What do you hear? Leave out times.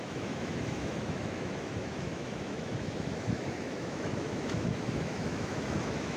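Sea surf breaking and washing over a coastal rock shelf.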